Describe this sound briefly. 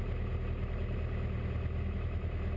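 Single-engine light aircraft's piston engine and propeller running steadily at low power while taxiing, heard from inside the cabin as a loud, even drone.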